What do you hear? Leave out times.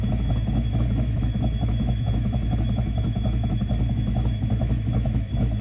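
Fox-body Mustang's small-block Ford V8, fitted with a Trick Flow top-end kit and Stage 1 cam, idling steadily.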